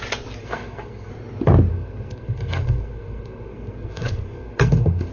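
Handling of a cardboard trading-card box on a table: scattered clicks, a loud thump about one and a half seconds in, then a cluster of sharp clicks and scrapes as a box cutter slices the box's seal.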